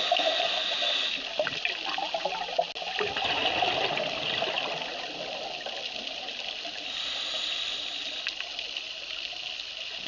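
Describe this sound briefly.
Underwater sound of a scuba diver's regulator breathing: exhaled bubbles rushing past the microphone several times over a steady hiss of water.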